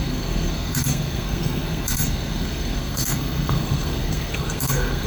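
Four faint computer mouse clicks, roughly a second apart, over near silence.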